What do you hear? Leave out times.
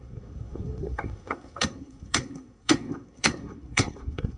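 Hammer blows on the front wheel hub and brake rotor of a 2000 Ford F-150, knocking at a hub bearing that will not come loose.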